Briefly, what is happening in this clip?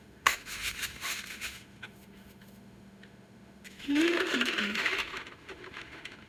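Close-miked eating sounds.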